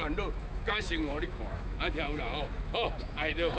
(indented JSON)
{
  "title": "Wanhua District, Taipei city, Taiwan - The crowd discuss Lotto number",
  "date": "2012-11-10 15:32:00",
  "latitude": "25.04",
  "longitude": "121.50",
  "altitude": "9",
  "timezone": "Asia/Taipei"
}